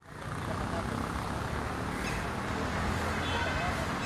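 Steady rumbling noise of a nearby motor vehicle and road traffic, with faint distant voices.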